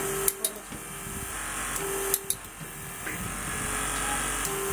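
Electric torque wrench running on a high-strength friction-grip bolt's nut during second-stage tightening, a steady motor hum that slowly grows louder. A short steady tone comes and goes several times, and there are a few sharp clicks.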